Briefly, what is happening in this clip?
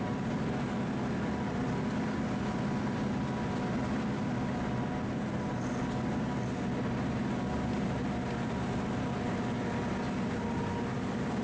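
Cog railway train running steadily, heard from inside the passenger car: a constant engine-and-running drone with a few steady whining tones over it.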